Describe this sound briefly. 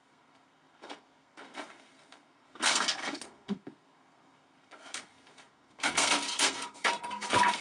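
Irregular knocks and clatter of hard objects, with two louder bursts of rattling.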